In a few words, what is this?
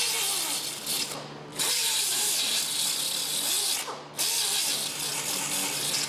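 rotary tool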